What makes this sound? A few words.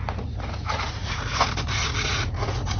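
cardboard box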